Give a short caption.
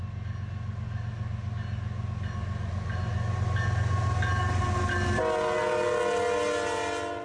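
Diesel freight locomotive air horn blowing four chords as the train approaches, long, long, short, long, the pattern sounded for a grade crossing, over a low engine rumble that grows as the locomotives near.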